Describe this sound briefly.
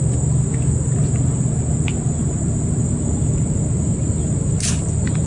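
Steady high-pitched chorus of crickets, unbroken throughout, over a low steady hum, with a few faint clicks.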